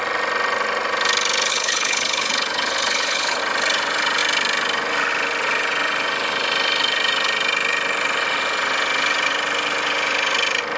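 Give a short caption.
Makita scroll saw running with a steady motor hum.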